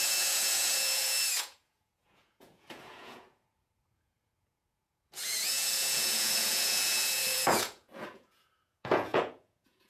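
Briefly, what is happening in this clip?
Cordless drill with a twist bit boring two holes through 3/4-inch Baltic birch plywood for carriage bolts.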